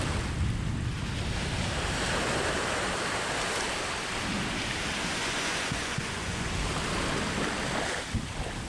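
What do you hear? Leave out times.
Volcanic eruption heard from across water: a heavy rushing roar and rumble that swells and fades in long surges, with a few sharp cracks.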